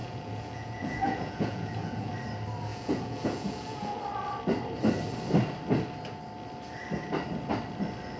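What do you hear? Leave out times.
Cabin sound of a JR 221 series electric train running slowly: wheels click irregularly over rail joints above a steady hum.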